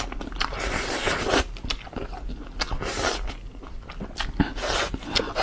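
Close-miked chewing and biting, with irregular sharp wet clicks and crunches, as a person eats braised rib meat.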